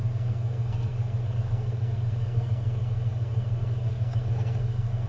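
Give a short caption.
A steady low hum throughout, with a few faint, short clicks from a computer mouse being used to scroll and click through a desktop menu.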